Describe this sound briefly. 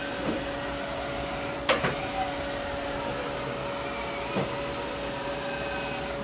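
Haas VM2 vertical machining center jogging its table along the X-axis from the remote jog handle: a steady whine from the axis drive over the machine's steady hum, with a few sharp clicks.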